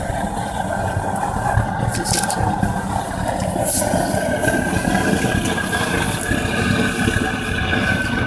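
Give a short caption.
Propane-fired foundry furnace burner running steadily while melting aluminum, with a few sharp metallic clinks of steel tongs against the furnace lid.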